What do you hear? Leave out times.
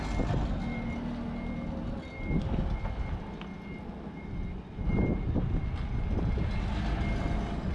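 Forklift engine running with its reversing alarm beeping in a steady high-pitched pattern.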